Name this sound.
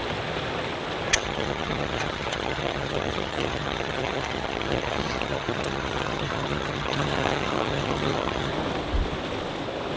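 water hose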